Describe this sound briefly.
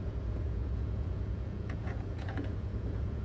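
Scattered light clicks and taps from handling a FURUNO ECDIS control unit, its keys and a USB memory stick being plugged in, over a steady low hum.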